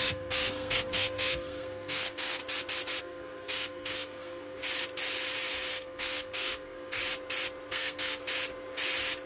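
SP180K dual-action gravity-feed airbrush blowing air in short hissing bursts as the trigger is pressed and released over and over, with one longer burst of about a second near the middle. A faint steady hum runs underneath.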